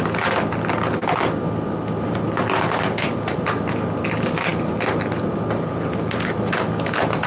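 Packing material crinkling and rustling in short, irregular bursts as a parcel is unwrapped by hand, over a steady low hum.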